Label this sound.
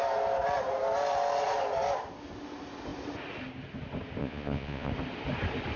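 steam whistle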